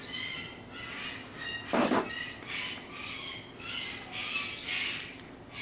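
A run of short, high-pitched chirping squeaks, several a second, with one sharp knock about two seconds in.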